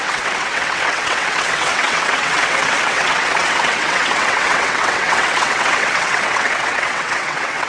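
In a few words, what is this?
applause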